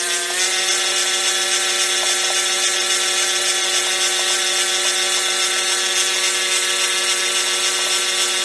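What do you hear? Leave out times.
Treadmill DC motor driving a Craftsman 109 mini lathe through a V-belt on its first test spin, with a steady whine and hum.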